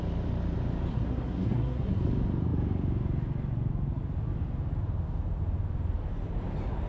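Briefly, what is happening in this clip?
Honda scooter's small single-cylinder engine running at low riding speed, with steady road and traffic noise.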